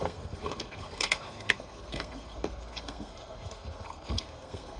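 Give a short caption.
A dog chewing and gnawing a piece of raw meat: irregular wet smacks and sharp clicks of its teeth.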